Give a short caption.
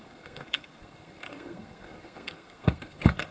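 Knocking and handling noises in a small aluminium fishing boat: scattered light clicks and taps.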